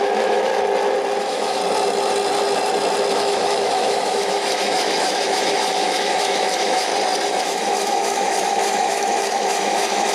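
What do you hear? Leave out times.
Electric ice cream maker running, its motor turning the paddle through the sherbet mix with a steady mechanical hum.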